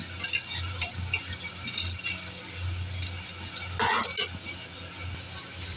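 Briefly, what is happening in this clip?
Spoon clinking and scraping against an aluminium pressure cooker as soaked whole black mash daal is stirred into wet meat masala.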